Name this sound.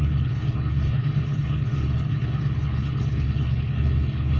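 machine hum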